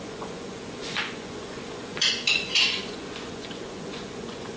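A metal spoon clinking three times in quick succession against a ceramic plate, about two seconds in, after one fainter tap a second earlier.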